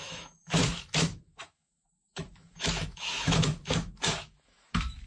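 HART cordless drill driving screws through a plastic fuse block into plywood in several short bursts, twice cut off abruptly.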